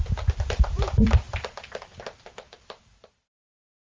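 Small audience applauding, a patter of hand claps that thins out and stops about three seconds in, with a brief voice about a second in.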